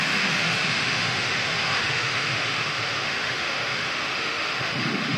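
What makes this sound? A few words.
turboprop aircraft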